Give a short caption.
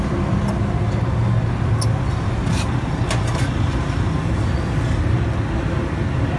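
Steady low rumble of road traffic, with a few sharp clicks of a steel spoon against the griddle.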